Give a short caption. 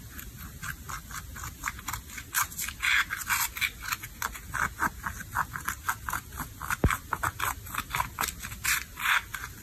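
Metal-tipped tool scraping pressed eyeshadow out of a plastic palette's pans in quick, repeated strokes.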